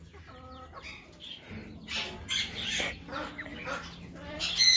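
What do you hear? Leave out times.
Chickens calling: clucks.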